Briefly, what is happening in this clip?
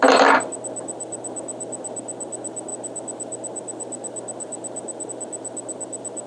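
Small handling noises at a fly-tying bench over a steady background hum with a faint high whine.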